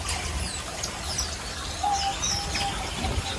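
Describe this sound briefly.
A flock of small aviary finches and canaries chirping and twittering, many short high calls overlapping throughout, with runs of a steadier, lower whistled tone coming and going.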